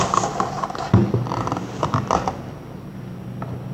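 Paper picture book being handled and lifted: rustling pages and a few light knocks, with one sharper thump just over a second in, dying out after about two and a half seconds. A low steady hum runs underneath.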